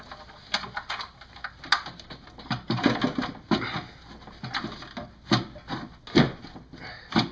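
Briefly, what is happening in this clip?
Irregular knocks, clicks and scrapes of a plastic intake manifold being worked loose and lifted off a 4.7-litre V8, bumping against hoses and engine-bay parts.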